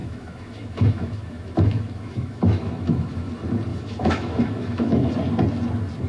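Badminton rally: a string of sharp knocks roughly a second apart as the rackets strike the shuttlecock and the players' feet land on the court, over a steady low background of the hall.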